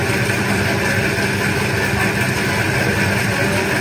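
Kyocera 2040dn laser printer humming steadily as it warms up after being switched on.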